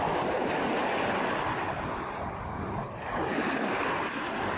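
Wind on the microphone over lapping sea water: a rushing hiss that swells twice.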